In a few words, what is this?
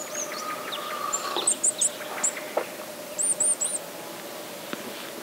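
spoon stirring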